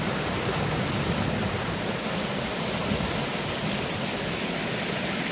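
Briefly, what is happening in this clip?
Shallow stream water rushing and splashing over rocks and a low stepped weir.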